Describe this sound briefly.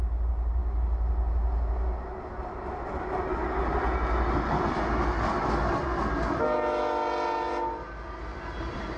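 Diesel-hauled freight train passing close by.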